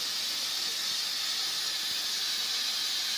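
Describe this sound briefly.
Plasma cutting torch of a CNC pipe profile cutting machine, hissing steadily as it cuts through a large steel pipe.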